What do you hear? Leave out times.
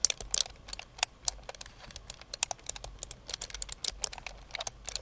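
Fast typing on a split ergonomic keyboard whose keys are mouse switches under 3D-printed plastic keycaps: a rapid, irregular run of small clicks with a few short pauses.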